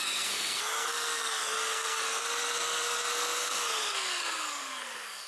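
Corded impact drill with a 12 mm bit boring into a timber fence post: the motor runs at a steady whine for nearly four seconds, then winds down with a falling pitch as it is let off.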